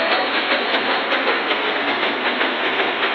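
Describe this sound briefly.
Fairground swing ride running, a steady clattering rattle of its metal frame and mechanism heard from on board.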